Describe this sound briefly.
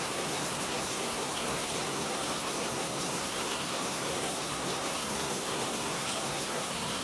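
Steady rain: an even, unbroken hiss with fine specks of drop sounds in the treble, holding level throughout.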